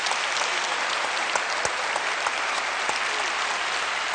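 Audience applauding, swelling up at the start and then holding steady.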